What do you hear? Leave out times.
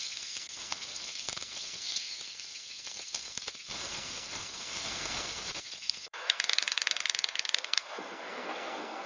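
Water and soapy foam spraying and splashing onto a car's wheel and bodywork during a wash, an even spray noise broken by scattered knocks.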